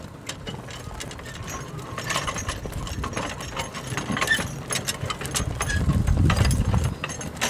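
Donkey-drawn wheeled walking plow cutting a furrow: its metal frame and wheels rattle and clink in quick, irregular clicks, along with the donkey's hoof steps on the soil. A brief low rumble comes about five and a half seconds in.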